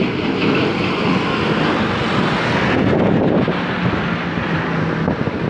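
Wind buffeting a phone's microphone, with a stronger gust about three seconds in and a few light handling knocks.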